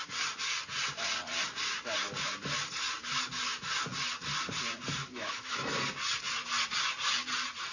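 Sandpaper rubbed by hand back and forth along the wooden rim of a taiko drum shell, a quick, even scratching of about four to five strokes a second, sloping and smoothing the rim's edge.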